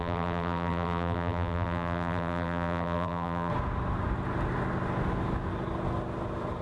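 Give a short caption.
Straight-piped 14-litre V8 of a Scania T142E 420 6x4 truck running under load with a wheel excavator on its lowboy trailer, approaching steadily.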